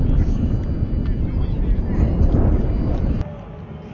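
Wind rumbling on the microphone over an open practice field, with faint voices of players and coaches underneath. The rumble cuts off suddenly about three and a half seconds in, leaving only faint background voices.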